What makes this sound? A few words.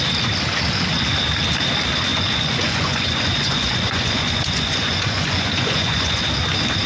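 campfire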